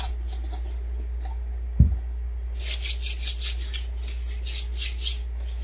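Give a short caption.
Plastic oil bottles and caps handled on a tabletop.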